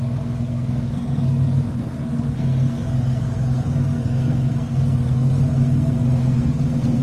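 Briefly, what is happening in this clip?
Diesel engine of a car-transport truck idling steadily, an even low hum.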